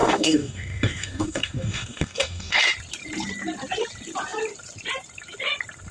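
Light kitchen handling sounds: a spoon knocking and scraping in a metal bowl, and wet sounds as liquid is worked into flour for dough. There are scattered small knocks, with one louder, brief noise about three seconds in.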